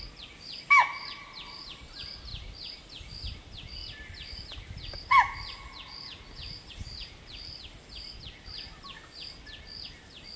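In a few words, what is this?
deer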